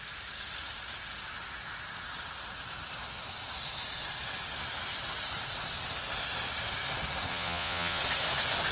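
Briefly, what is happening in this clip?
Soviet L-class 2-10-0 steam locomotive L-2057 hauling a passenger train past.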